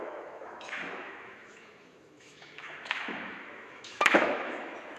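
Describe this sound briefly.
Russian pyramid billiard balls clacking against each other and against the cushions, a dozen or so sharp knocks scattered irregularly, each dying away in a short echo.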